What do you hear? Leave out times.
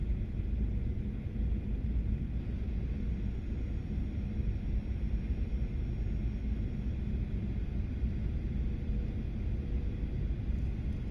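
Steady cabin noise inside an airliner in flight: engine and airflow noise, mostly low-pitched, with a faint steady hum over it.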